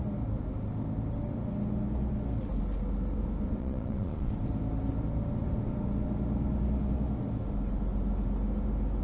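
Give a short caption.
Mercedes-Benz Citaro G articulated bus heard from inside the passenger cabin while driving. The diesel engine and drivetrain run steadily, with a whining tone that slowly rises and falls with speed.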